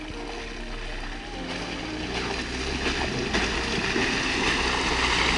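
Jeep Wrangler driving through muddy, water-filled ruts toward the microphone, its engine and tyre noise growing steadily louder as it comes closer.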